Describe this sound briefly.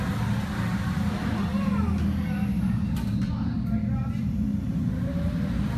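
Steady low rumble of a dark-ride car moving along its track.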